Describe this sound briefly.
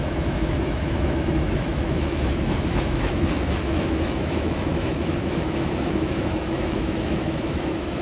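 Rail grinding train running past, a steady, unbroken mechanical noise with a constant hum.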